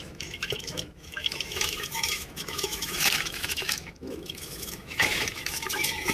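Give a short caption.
Wire mesh of a budgie cage rattling and clinking as it is handled, with a few sharp metallic knocks scattered through it.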